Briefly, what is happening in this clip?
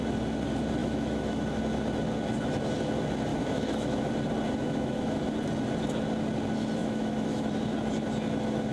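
Steady cabin drone of a Boeing 737-800 in its climb after takeoff: its CFM56-7B turbofan engines and the rush of air over the fuselage heard from inside the cabin.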